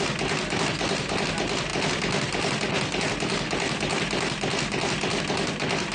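Rapid, unbroken tapping with light thuds: the busy sound of boxing training in a gym.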